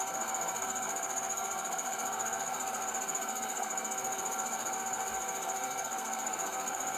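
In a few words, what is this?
insect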